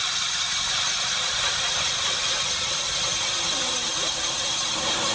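20-volt DeWalt cordless drill running steadily under load, turning a Jiffy ice auger that cuts through lake ice, with a steady high whine and grinding that cuts off right at the end.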